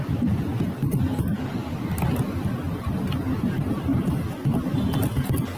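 Computer keyboard keys clicking in a few scattered short runs as code is typed, over a faint low background hum.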